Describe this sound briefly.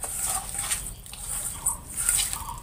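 A hand squeezing and turning raw duck pieces coated in mustard oil and spice powders in a stainless steel bowl.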